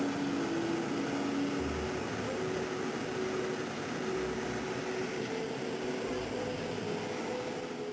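Hot-air balloon's twin propane burner firing in one long, steady blast of rushing noise that cuts off sharply just before the end.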